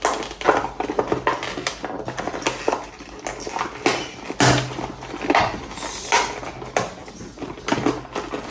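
Toy packaging crinkling and clicking as small accessories are worked free from a doll box by hand: an irregular run of short sharp clicks and rustles, the loudest about four and a half seconds in.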